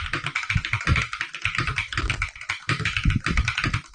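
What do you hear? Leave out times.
Custom mechanical keyboard with linear switches and XDA-profile PBT keycaps (Feker FK84T kit, Akko CS Vintage White switches) being typed on. Short runs of keystrokes separated by pauses.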